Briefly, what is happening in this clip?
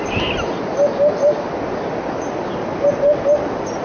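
Eurasian hoopoe singing its soft three-note hoop-hoop-hoop.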